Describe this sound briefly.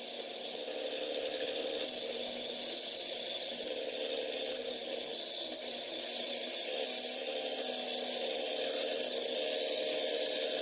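Central Machinery benchtop belt sander running while a knife blank is held against the belt to grind its profile: a steady hissing grind that swells and eases slightly as the pressure changes.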